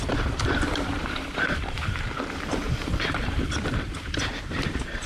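Nukeproof Giga mountain bike rattling over rough singletrack, with tyres and frame knocking irregularly on rocks and roots. A steady low wind rumble sits on the action-camera microphone underneath.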